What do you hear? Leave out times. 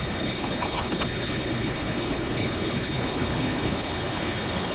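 Loud, steady machine-shop noise around a drill press.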